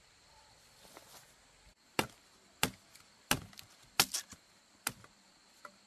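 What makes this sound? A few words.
chopping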